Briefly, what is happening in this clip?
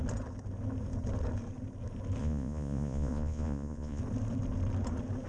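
Mountain bike riding fast down a dirt forest trail, heard from a handlebar-mounted camera: a strong steady low rumble of tyres rolling over dirt and stones, with scattered knocks and rattles from the bike over bumps.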